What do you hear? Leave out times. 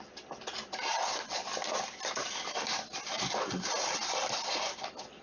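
Trading card packs being opened and handled: wrappers crinkling and tearing.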